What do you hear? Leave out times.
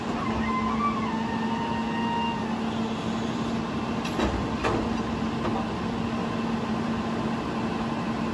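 Diesel engine of a Heil front-loader garbage truck with a Curotto Can arm.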